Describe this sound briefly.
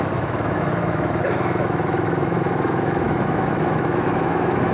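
Motorcycle engine running as the bike rides along at low speed, heard through a microphone inside the rider's helmet.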